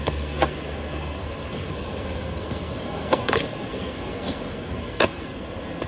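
Skateboard on concrete: the wheels rolling at first, then the board knocking down on the concrete, a sharp double clack about three and a half seconds in and another single clack about five seconds in.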